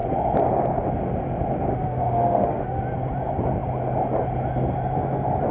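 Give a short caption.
Kawasaki Z900's 948 cc inline-four engine running at a steady cruise, with wind rushing over the microphone.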